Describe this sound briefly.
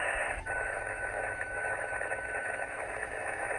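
A Yaesu HF transceiver's speaker gives a loud, steady hiss of interference in sideband mode, with a few short whistles and sliding tones as it is tuned across the 40, 30 and 20 m bands. The noise holds the S-meter around S9 and makes HF operation impossible.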